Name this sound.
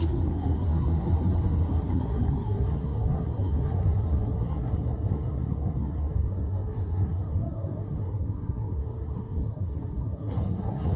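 diesel locomotive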